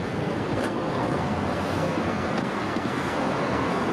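Steady roadside traffic noise, with one short click a little under a second in.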